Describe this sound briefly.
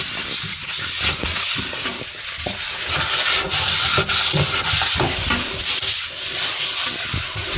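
Magic eraser sponge scrubbing a sink basin sprayed with bleach cleaner: a steady, scratchy rubbing.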